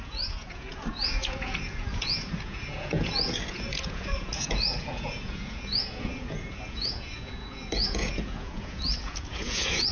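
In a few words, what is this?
bird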